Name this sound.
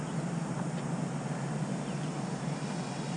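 RC airplane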